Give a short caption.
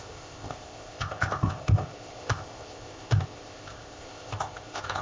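Computer keyboard typing: faint, scattered key clicks in a few short runs, with pauses between them.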